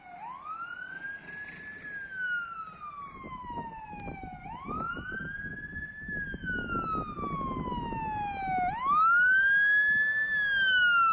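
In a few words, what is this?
fire engine siren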